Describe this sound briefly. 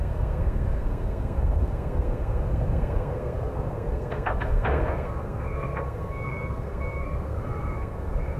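Boeing 737-700's CFM56-7B jet engines at taxi power: a steady low rumble with a faint whine that wavers in and out.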